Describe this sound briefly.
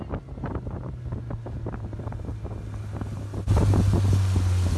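Small motorboat's engine running under way, with wind on the microphone.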